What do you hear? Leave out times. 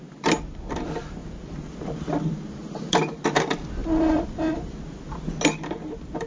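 Wrought-iron hasp on an old wooden door being flipped and fitted over its staple by hand: a series of irregular sharp metal clicks and clanks.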